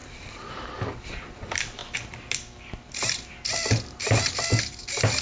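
A 9-gram analog micro servo with plastic gears whirs in about five or six short bursts, each under half a second, in the second half, with light knocks among them. Handling clicks come before it.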